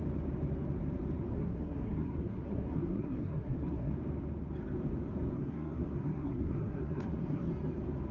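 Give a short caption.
Steady low roar inside the cabin of a Boeing 737-800 in cruise: the drone of its CFM56-7B engines and the rush of air along the fuselage.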